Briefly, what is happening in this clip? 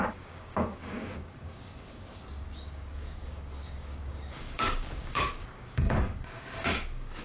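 Makita KP180DZ 18V cordless electric planer running at full speed with a steady whine while a board is pushed under its cutter head.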